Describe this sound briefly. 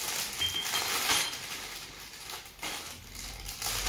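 Irregular rustling and crinkling of plastic packaging as bags of parts are pulled out of a cardboard box.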